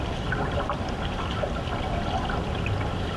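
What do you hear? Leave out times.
Water rushing and trickling along the hull of a paddled racing canoe, a steady wash with scattered small splashes and knocks.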